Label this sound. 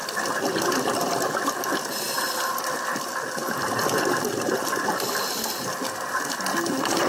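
scuba bubbles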